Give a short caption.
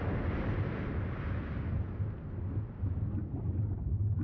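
Volcanic eruption rumbling with a deep, continuous roar.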